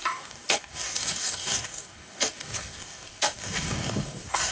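A metal-headed digging tool on a wooden handle strikes and chops into a mixture of soil and wood ash, breaking up the crust where it may be frozen. It gives several sharp knocks, the loudest roughly once a second, with scraping between them.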